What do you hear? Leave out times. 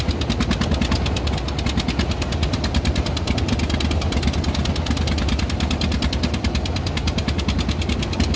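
A wooden boat's inboard engine running steadily under way, a loud rapid even chugging of fast repeated pulses.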